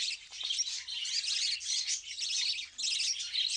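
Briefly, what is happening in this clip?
Budgerigars chattering continuously: a dense, unbroken stream of high chirps.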